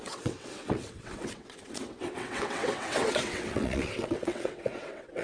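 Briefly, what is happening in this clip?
Cardboard box being opened by hand: flaps scraping and rustling, with a few sharp clicks and knocks.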